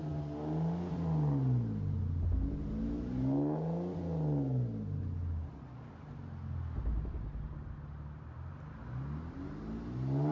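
2018 Jeep Cherokee Trailhawk's 3.2-litre V6 through a split dual exhaust with a Street Demon performance muffler in place of the stock suitcase muffler, revved in neutral three times, each rev rising and falling back. It settles to idle for several seconds between the second and third revs.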